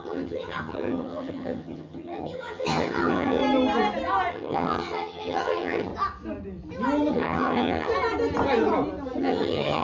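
Several people talking at once, lively overlapping voices with no single speaker standing out.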